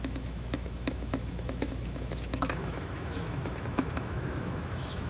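Sea salt grains poured from a small tube into a plastic water bottle: a faint, irregular patter of small ticks as the grains hit the bottle.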